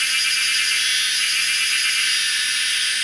Shuishang Ln., 桃米里, 南投縣 - Cicadas
Faced woods, Cicadas called
Zoom H2n MS+XY